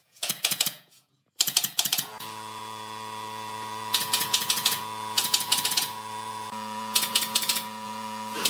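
Nail gun firing into pine slats in short bursts of several quick snaps, about six bursts spaced a second or more apart. A steady hum starts about one and a half seconds in and runs underneath.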